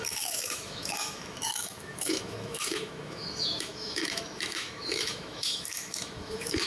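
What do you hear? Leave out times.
Close-up eating of small crabs: shells and claws cracking and crunching between teeth and fingers, a quick irregular run of sharp crackles with chewing in between.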